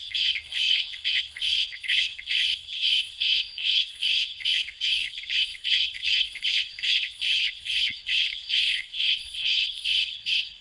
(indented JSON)
{
  "title": "Parque Natural Municipal Montanhas de Teresópolis, Petrópolis - RJ, Brasil - Cicadas",
  "date": "2014-12-22 19:00:00",
  "description": "Cicadas singing in a summer afternoon",
  "latitude": "-22.36",
  "longitude": "-42.96",
  "altitude": "920",
  "timezone": "America/Sao_Paulo"
}